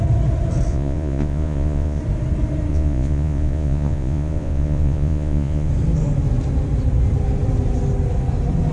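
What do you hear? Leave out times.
Electric Dubai Metro train heard from inside the carriage: a steady low rumble of wheels on the track.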